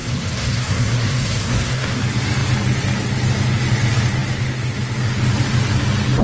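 Water spinach and okra sizzling as they are stir-fried in a wok over a gas flame, with a steady hiss, and one sharp knock of the metal spatula against the wok near the end.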